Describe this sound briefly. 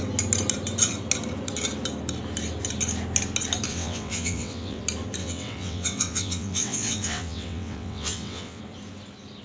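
Steel compression cylinder of a Chinese B2 spring air rifle being cleaned out with a thin rod: scraping and rubbing inside the tube.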